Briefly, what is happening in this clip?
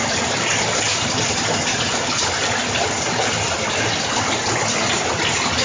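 Steady rain falling on a shadehouse and hanging orchid plants: an even hiss with many small drop taps.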